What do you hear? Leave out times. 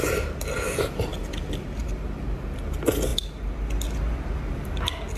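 Metal fork scraping and clicking inside a roasted beef marrow bone, with wet slurping and chewing as the marrow is eaten. The clicks and mouth sounds come irregularly, a few loud ones standing out.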